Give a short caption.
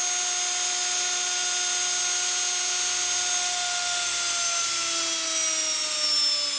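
Washing machine universal motor, wired as a series motor, running fast with no load: a steady high whine over a hiss from the brushes on the commutator.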